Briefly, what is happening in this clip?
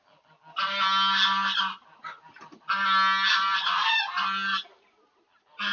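Domestic geese honking: a quickening run of short calls builds up.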